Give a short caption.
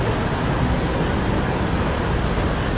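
Steady low rumble of background noise with indistinct voices mixed in.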